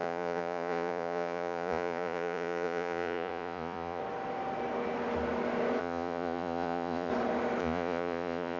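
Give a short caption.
Steady mechanical hum and whir of running shop machinery.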